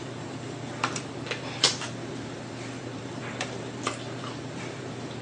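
Scattered sharp clicks and small cracks of cooked blue crab shell being pulled apart and picked by hand, the loudest about one and a half seconds in, over a steady low hum.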